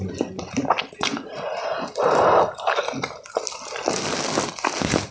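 Mouth sounds of a person eating spicy instant noodles: wet chewing and lip smacks with short clicks, a noisy slurp about two seconds in and a longer hissing slurp of noodles about three and a half seconds in.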